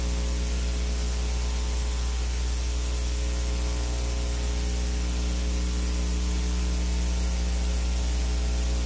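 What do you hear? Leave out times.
Steady electrical hum with an even hiss over it, unchanging throughout. It is the background noise of a silent film's transfer, not sound from the filmed scene.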